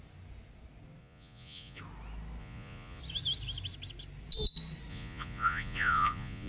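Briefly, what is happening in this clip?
Indian ringneck parakeet calling.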